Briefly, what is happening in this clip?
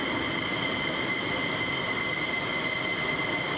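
Pratt & Whitney F100 turbofan of a taxiing F-16 fighter: a steady high-pitched whine with one strong constant tone over a rushing jet noise.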